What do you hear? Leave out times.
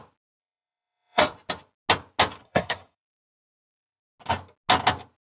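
Small sharp clicks and taps of a screwdriver working the igniter wire connectors on a Suburban SDS2 drop-in cooktop. The clicks are scattered.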